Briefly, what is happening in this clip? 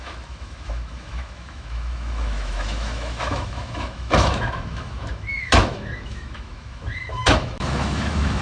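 Heavy diesel earthmoving machinery running with a low rumble.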